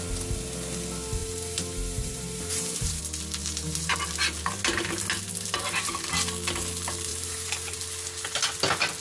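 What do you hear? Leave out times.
Beef-and-pork hamburger steak patties sizzling in butter in a frying pan, a steady crackle with sharp spattering pops.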